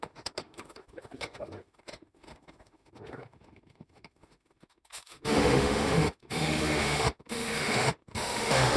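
Power drill running in four short bursts from about halfway through, driving the screws that fasten a cardboard template to the seat rails, after some light handling clicks and rustles of the cardboard.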